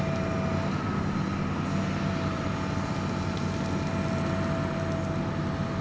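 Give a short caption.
Diesel engine of a Hitachi Zaxis 320 excavator running hard under load while it digs and swings, with a green Fendt tractor's engine running alongside.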